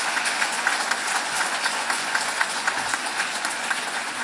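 Audience applauding: a dense, steady round of many hands clapping.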